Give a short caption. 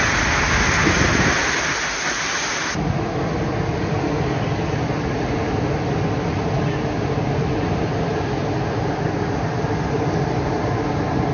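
Steady rushing of wind and the ship's wake on a ferry's open deck, over the low rumble of its engines.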